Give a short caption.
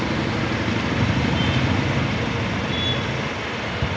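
A small vehicle engine running with a fast, even firing pulse.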